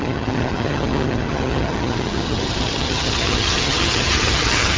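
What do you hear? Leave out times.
Three SD40E diesel locomotives pass close by, their engines fading out as a long string of ballast hopper cars rolls past, the wheels clicking over the rails and a high whine sliding slowly down in pitch.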